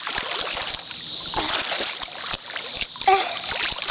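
Lake water splashing and sloshing close to the microphone as swimmers thrash about, with a short voice about three seconds in.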